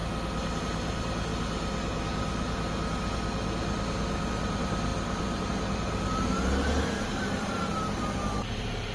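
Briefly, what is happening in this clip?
Caterpillar D7R bulldozer's diesel engine running steadily while dozing snow.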